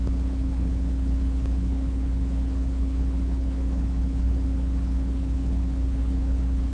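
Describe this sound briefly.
Steady low electrical hum, a few constant tones over faint hiss, with no kart engine sound.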